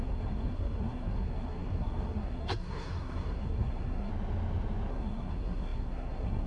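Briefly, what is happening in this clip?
Semi-truck's diesel engine running steadily, heard from inside the cab as a low rumble while the truck moves slowly.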